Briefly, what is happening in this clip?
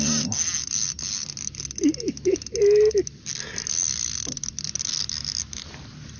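Spinning reel working against a hooked fish on a bent rod.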